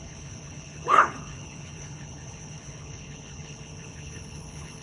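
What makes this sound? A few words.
dog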